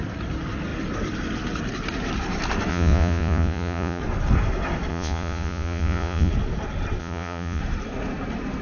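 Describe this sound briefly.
Outdoor ambience on a riverside footpath: a steady low rumble of distant engines.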